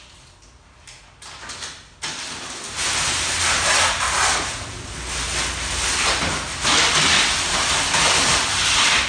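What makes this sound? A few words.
masking paper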